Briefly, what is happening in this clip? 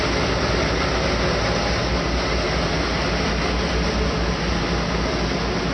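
JR Kyushu 415 series electric train standing at the platform just before departure, its onboard equipment running with a steady, loud hum and hiss.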